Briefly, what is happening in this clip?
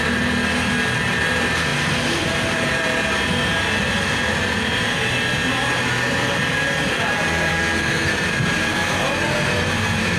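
Electric rotary polisher running steadily with a high motor whine, its foam pad buffing wax on car paint.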